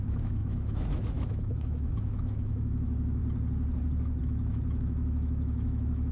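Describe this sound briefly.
1994 Chevy S10 pickup's straight-piped exhaust, with no muffler, droning loud and low while cruising, heard from inside the cab.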